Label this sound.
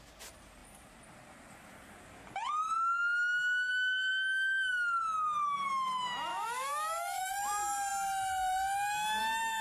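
siren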